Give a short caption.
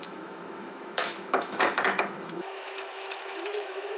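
Metallic clanks and clicks from a removed brake caliper and hand tools being handled.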